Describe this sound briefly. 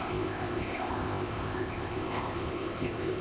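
Railway station background noise: a steady low rumble with a constant mid-pitched hum.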